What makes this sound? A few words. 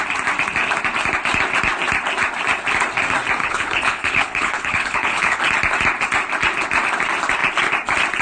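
applause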